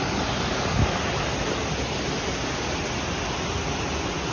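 Steady rushing of a waterfall and its rocky stream, with one brief soft thump about a second in.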